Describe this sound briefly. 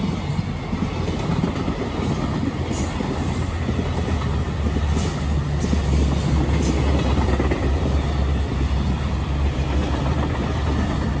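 Container freight train passing close by over a level crossing, its wheels clattering over the rail joints.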